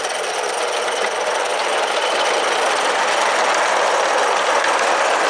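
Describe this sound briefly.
Accucraft live-steam model of the Lynton & Barnstaple locomotive Lew running, its steam exhaust hissing and chuffing, with a few light clicks from the wheels on the track.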